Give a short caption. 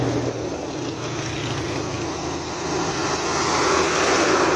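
Fully loaded trucks passing close on a road.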